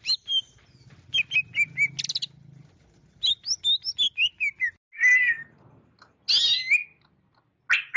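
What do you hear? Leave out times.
A cucak ijo (green leafbird) singing loudly in phrases of rapid chirping notes that sweep up and down, broken by short pauses.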